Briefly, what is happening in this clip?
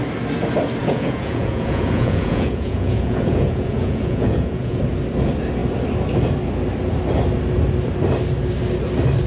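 Electric train running along the track, heard from inside the car.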